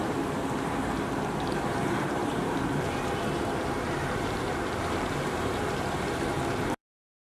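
Chicken pakora pieces deep-frying in hot oil: a steady sizzle and bubbling that cuts off suddenly about seven seconds in.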